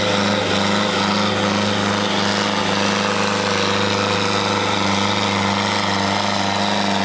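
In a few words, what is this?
tractor engine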